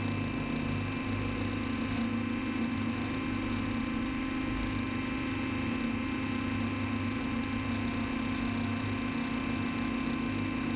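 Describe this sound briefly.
Radio-controlled copter's motors and rotors, heard from its onboard camera.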